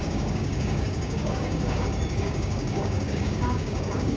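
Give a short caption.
Steady low rumbling noise of an underground railway station, with faint voices in the background.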